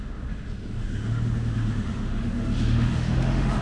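Motor vehicle engine running with a low hum that grows louder about half a second in.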